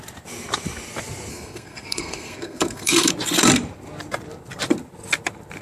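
Stainless steel folding boarding ladder on a boat's stern being swung up and folded by hand: scattered metal clicks and clanks, with a louder rattle and scrape about two and a half to three seconds in.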